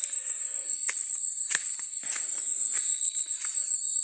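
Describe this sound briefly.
A faint, steady, high-pitched chorus of evening insects, with a fast pulsing trill.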